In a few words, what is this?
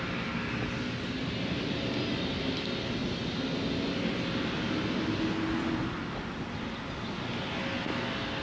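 engine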